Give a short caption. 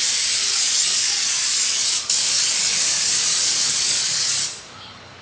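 Compressed-air paint spray gun spraying paint in passes.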